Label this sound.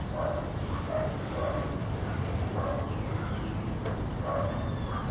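animal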